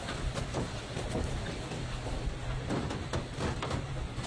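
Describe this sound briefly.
Cutlets being pressed by hand into coarse breadcrumbs and laid on sheet-metal trays: a crumbly rustling with scattered clicks and knocks against the metal, over a steady low hum.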